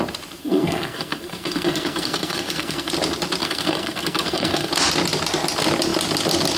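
Addi Express circular knitting machine being cranked by hand: a fast, even run of plastic clicks as the needles ride up and down in the turning cam ring, starting about half a second in.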